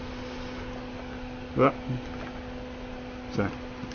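Steady hum of a small fan motor with a faint hiss of moving air.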